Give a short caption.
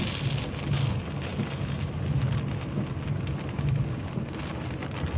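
Heavy rain pelting the roof and windshield of a moving car, heard from inside the cabin over the low, steady hum of the engine.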